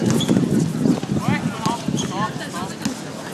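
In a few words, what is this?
basketball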